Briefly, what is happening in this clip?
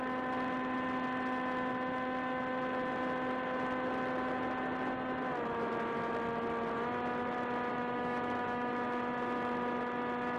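The motor and propeller of an FPV model airplane running at a steady throttle, giving a constant humming drone.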